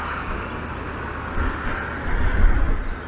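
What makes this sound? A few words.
wind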